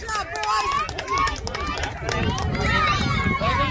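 High-pitched children's and spectators' voices calling and chattering without clear words, with a few sharp claps in the first second and a low rumble in the second half.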